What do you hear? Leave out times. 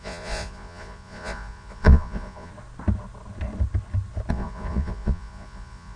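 Computer keyboard and desk handling noise during typing.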